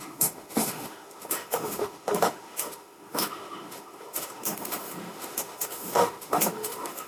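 Irregular small clicks and taps of eating by hand: fingers working through food on ceramic plates and picking apart fried fish, with a sharper click about two seconds in and another near the end.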